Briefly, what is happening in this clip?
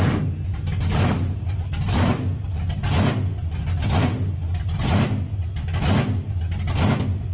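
Warbird's supercharged 1,700 hp burnout-car engine idling loud and lumpy while it warms up.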